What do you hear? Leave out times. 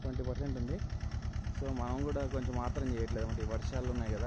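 An engine running steadily with a fast, even low beat, under a man's talk; most likely the engine driving the orchard sprayer.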